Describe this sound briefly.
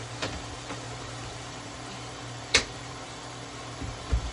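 Portable induction cooktop humming steadily with its cooling fan running under a pan.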